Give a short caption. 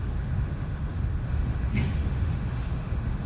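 Double-stack intermodal freight cars rolling slowly past, a steady low rumble.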